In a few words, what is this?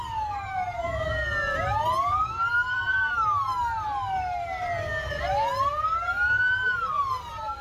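siren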